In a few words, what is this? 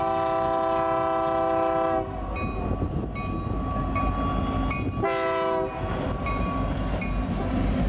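train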